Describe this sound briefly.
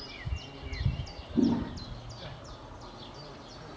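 Small songbirds chirping and singing in the background.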